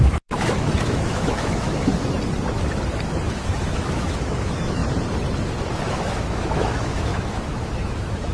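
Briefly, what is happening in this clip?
Small waves lapping and washing over a pebble beach, a steady surf wash.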